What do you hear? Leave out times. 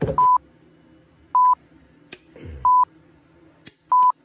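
Hand tools sawing and scraping at 3D-printed PLA plastic in short, rasping bouts.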